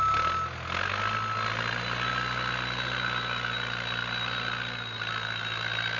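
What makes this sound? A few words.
backhoe loader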